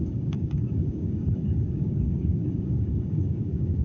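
Jet airliner at takeoff heard from inside the cabin: a steady low rumble of the engines at full power as the plane lifts off the runway and climbs.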